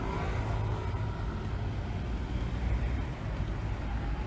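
Road traffic noise on a busy city street: cars driving past with a steady low rumble of engines and tyres.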